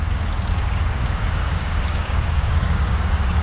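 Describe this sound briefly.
Steady outdoor background noise from a security camera's microphone: an even low rumble with a hiss over it, and a few faint short high chirps now and then.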